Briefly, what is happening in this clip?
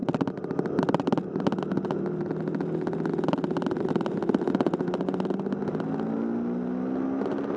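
Motorcycle engine running while riding, heard from the bike itself.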